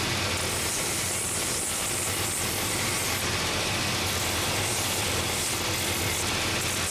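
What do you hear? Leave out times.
Belt sanding machine with a 3-inch, 24-grit belt running steadily while a wooden shoe last is pressed against it: a constant motor hum under a coarse grinding hiss that brightens and eases in patches as the wood is pushed on and lifted off.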